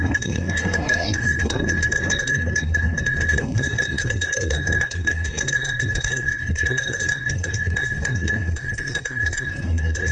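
Mountain bike rolling along a dirt trail: a steady low rumble with constant rattling and clicking from the bike over the bumps, and a steady high ringing tone throughout.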